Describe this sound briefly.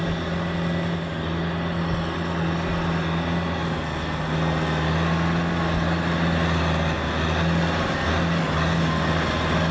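Kubota M6040 tractor's diesel engine running steadily as the tractor drives along a muddy track, growing louder over the span.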